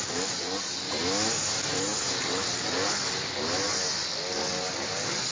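Two-stroke brush cutters (motor scythes) cutting grass, their engines revving up and down over and over in quick rising sweeps, more than one at a time.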